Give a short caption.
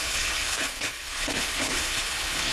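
Pork chops sizzling steadily in butter in a frying pan.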